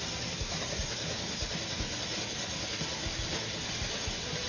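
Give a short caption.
Pneumatic impact wrench running steadily on a bearing puller's forcing screw as it pulls a tapered roller bearing off a gearbox gear hub.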